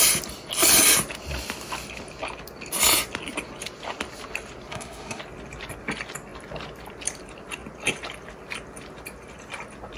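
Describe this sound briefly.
A person eating instant black-bean noodles and cold seaweed soup: close-up chewing.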